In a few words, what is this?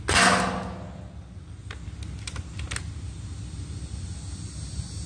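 air rifle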